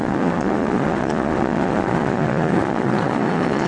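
Steady, even rushing background noise with a faint low hum, unchanging for the whole stretch: a constant mechanical drone, such as a fan or air-conditioning unit.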